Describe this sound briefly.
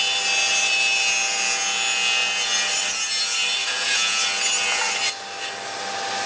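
Table saw running with a steady motor hum.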